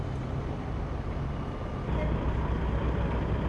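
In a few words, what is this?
vehicle engine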